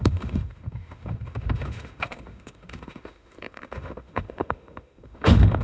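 Handling and movement noise as someone climbs out from under a car's dashboard: scattered knocks, scuffs and rustles, with a louder thump and rustle about five seconds in.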